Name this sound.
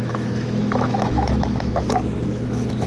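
handling clicks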